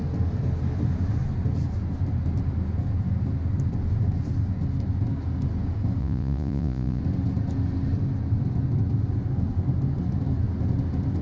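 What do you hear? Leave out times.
Steady low rumble of road and engine noise heard inside the cabin of a car travelling at highway speed.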